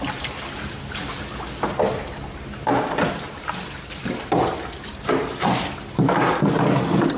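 A sponge scrubbing the floor of an empty jet ski hull through a shallow layer of water: irregular wet swishes and splashes, most closely bunched about five and a half to six and a half seconds in.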